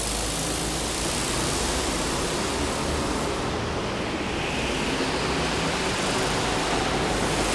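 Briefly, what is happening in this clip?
Go-kart engines running around an indoor track, a continuous engine noise that swells several times as karts pass close by, in a large concrete hall.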